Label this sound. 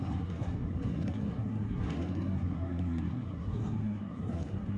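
bus engine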